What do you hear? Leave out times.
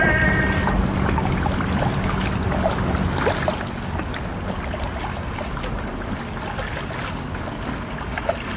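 Paddles dipping and splashing in lake water as kayaks and canoes move along, with a faint low hum underneath.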